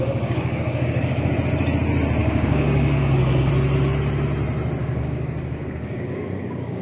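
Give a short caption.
Heavy diesel trucks grinding slowly along a sandy dirt road, their engine notes rising and falling as they labour over the loose sand.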